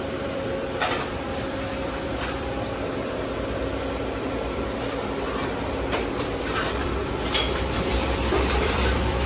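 Restaurant kitchen sounds: scattered clinks of dishes and metal utensils over a steady hum. The clinks come more often in the second half.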